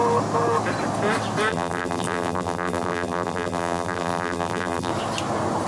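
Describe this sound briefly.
Chickens clucking, a steady run of short calls.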